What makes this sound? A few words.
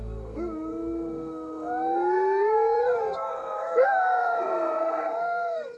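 dog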